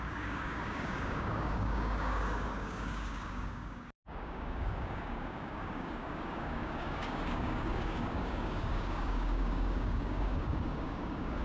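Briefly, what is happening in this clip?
Road traffic.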